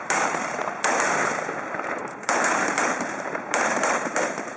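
Trabucs, Catalan blunderbusses loaded with blank gunpowder charges, firing in a ragged volley: loud shots in a near-continuous string, each trailing into the next, with a quicker run of several sharp shots in the last second and a half.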